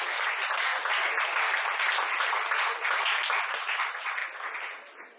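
Audience applauding, many hands clapping in a dense patter that fades away near the end.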